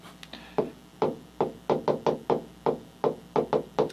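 Stylus pen tapping and clicking on a touchscreen whiteboard's glass while writing a word: an uneven run of light taps, several a second.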